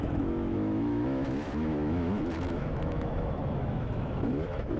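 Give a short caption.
KTM 300 two-stroke dirt bike engine being ridden hard, revving up and down over and over, its pitch rising and falling with the throttle.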